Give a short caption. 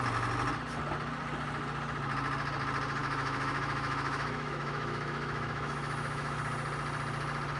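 Hy-Hoe tracked excavator's diesel engine running steadily.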